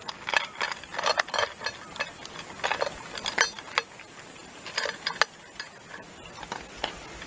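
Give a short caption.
Shiba Inu eating dry kibble from a stainless steel bowl: quick, irregular crunching and clinks of kibble and teeth against the metal.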